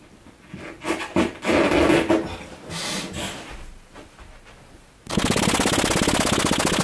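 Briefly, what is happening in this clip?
Handling and rustling as a pump hose is fitted to an inflatable dinghy's valve.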